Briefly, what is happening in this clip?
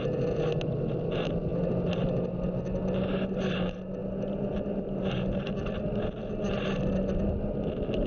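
Scooter riding along a paved road.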